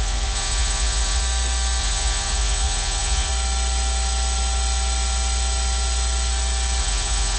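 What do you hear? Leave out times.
Steady low electrical hum with a faint buzz, hiss and a thin high whine; no footfalls, voices or other events stand out.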